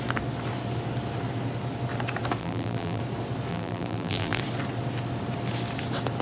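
Pages of a large altar book being turned and handled, a few brief papery swishes and light taps over a steady low hum.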